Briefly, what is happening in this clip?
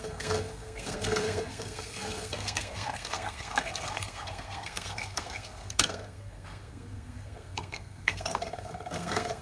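A perforated steel ladle stirs and scrapes melting jaggery syrup around a kadhai, with metal clinking against the pan.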